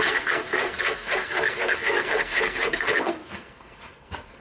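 Metal spoon stirring a thick dark marinade fast in a mixing bowl: quick, even scraping and sloshing strokes that stop about three seconds in, followed by a faint click.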